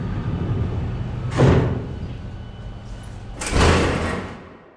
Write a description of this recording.
Sound rich lift in Bilbao industrial quarters. Recorded with Zoom H6 XY stereo mic.